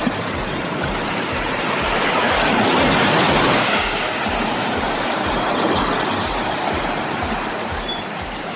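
Small sea waves breaking and washing up a sandy shore, swelling to a louder wash about two and a half to three and a half seconds in, with wind noise on the microphone. Under it runs a regular low thudding, about three a second.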